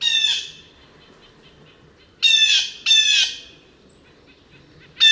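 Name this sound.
blue jay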